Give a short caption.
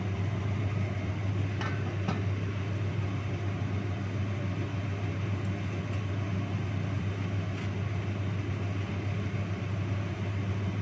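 Steady rumble and hiss of a gas stove burner heating a covered wok of simmering broth.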